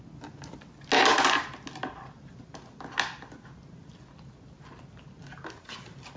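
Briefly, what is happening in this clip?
A dachshund biting into an ice cube.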